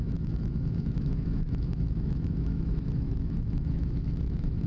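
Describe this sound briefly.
Steady low rumble of an Airbus widebody airliner's jet engines at taxi power, heard inside the passenger cabin as the aircraft rolls along the taxiway, with a steady low hum running through it.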